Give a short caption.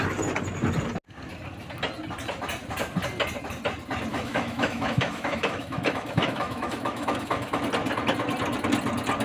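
Diesel farm tractor engine running as the tractor drives up and passes close, growing louder.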